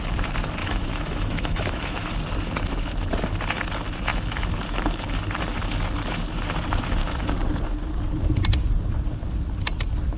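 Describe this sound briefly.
Mountain bike riding over a stony trail: tyres crackling and crunching on the surface, with small rattles from the bike and wind rumbling on the camera's microphone.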